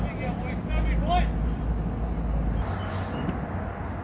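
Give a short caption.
Open-air field ambience with a steady low rumble and faint voices of players calling in the distance.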